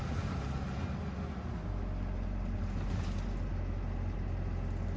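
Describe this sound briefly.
Bus engine running as the bus drives, heard from on board.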